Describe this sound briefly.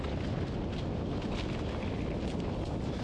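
Wind buffeting the microphone in a steady, loud low rumble, with water rushing and splashing faintly underneath.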